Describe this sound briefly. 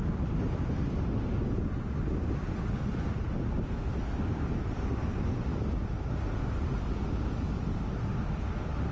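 Steady wind noise buffeting the microphone, a constant low-heavy rush with no breaks.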